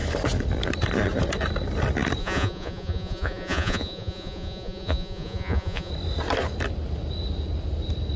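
Handling noise from a camera being moved and repositioned: scraping and rustling for the first few seconds, then a few separate clicks, over a faint steady high-pitched tone.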